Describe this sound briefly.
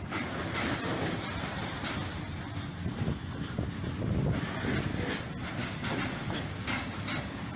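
Freight train of covered sliding-wall wagons rolling past close by, the wheels clattering over the rail joints in a continuous run of clicks and knocks.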